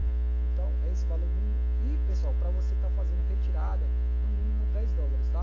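Loud, steady low electrical mains hum on the recording, with faint, indistinct wavering voices underneath.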